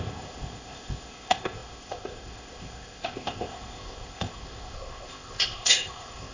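Scattered clicks of a computer mouse and keyboard, a few at a time, with the loudest pair about five and a half seconds in, over a faint steady hum.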